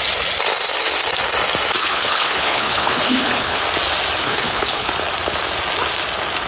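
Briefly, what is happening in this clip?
Spice-coated chicken pieces deep-frying in hot oil in a kadai.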